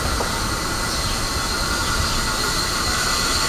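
Steady hiss with a thin high whine running through it, growing slightly louder. A light click or two comes at the very start.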